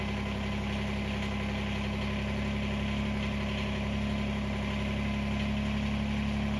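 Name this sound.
tractor engine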